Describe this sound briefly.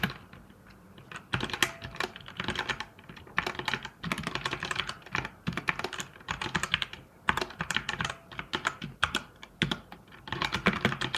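Typing on a computer keyboard: fast runs of key clicks broken by short pauses.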